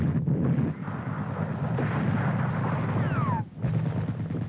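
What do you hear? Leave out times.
Battle sound track of gunfire and artillery fire, dense and continuous.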